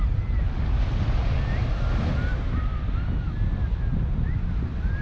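Wind buffeting the microphone over steady breaking surf, with a few faint short high-pitched tones.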